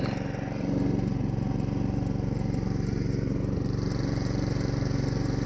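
Gas snowblower engine running steadily at a constant speed, a continuous even, pulsing drone.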